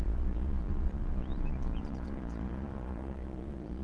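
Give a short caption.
Steady low rumble with a few held low tones, and a handful of short, high bird chirps.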